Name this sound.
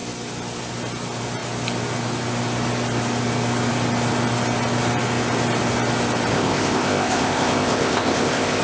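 hum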